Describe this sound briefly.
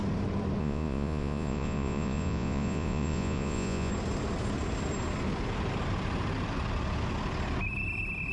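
Street traffic heard from a moving bicycle in dense city traffic: a steady noisy rumble of engines, tyres and wind on the camera, with a low hum while riding beside a bus.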